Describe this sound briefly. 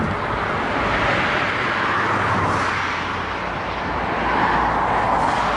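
Road traffic passing close by: a steady noise of tyres and engines that swells and fades as vehicles go past.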